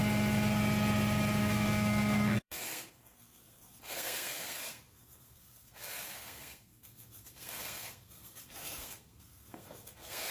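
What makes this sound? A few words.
carpet rake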